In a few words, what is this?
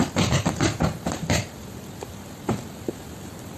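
clicks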